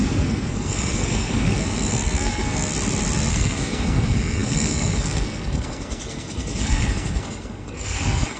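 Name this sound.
electric train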